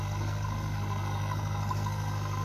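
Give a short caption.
Diesel engines of a JCB backhoe loader and tractors running steadily while the backhoe digs soil and loads a tractor trolley.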